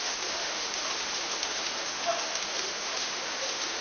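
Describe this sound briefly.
Downpour on a city street: a steady hiss of rain, dotted with the sharp ticks of single drops hitting hard surfaces.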